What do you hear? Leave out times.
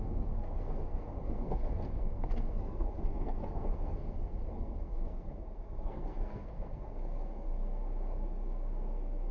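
A car driving slowly along a rutted dirt track, heard from inside the cabin: a steady low engine drone and tyre rumble, with an occasional knock as it goes over bumps.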